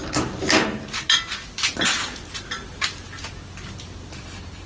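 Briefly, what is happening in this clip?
Several clinks and knocks.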